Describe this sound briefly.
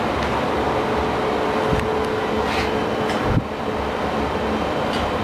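A 2001 LG-Otis geared traction elevator machine makes a trip.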